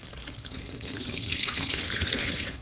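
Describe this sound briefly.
Soapy sponges being squeezed, sudsy liquid running and trickling out.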